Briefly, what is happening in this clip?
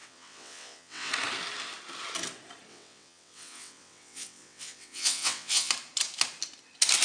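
Olympia AE-8 electric adding machine with its case off, keys pressed while the mechanism runs through its cycles. Three single cycles come first.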